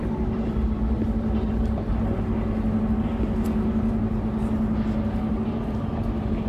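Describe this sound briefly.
Urban street ambience dominated by a steady, constant-pitched mechanical hum, like an idling engine or running machinery, over a low rumble, with a few faint clicks.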